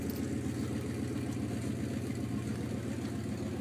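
A truck's engine idling steadily, heard from inside the cab: a low, even rumble with a fast regular pulse.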